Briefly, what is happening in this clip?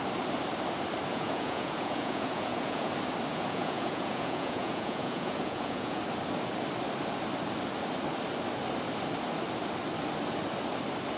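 Rushing water of the Vydra river running steadily over its bed.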